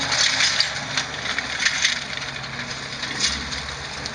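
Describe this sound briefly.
Zetor 16145 tractor's six-cylinder diesel engine running steadily under load while it pulls a wide boom implement up a hillside field.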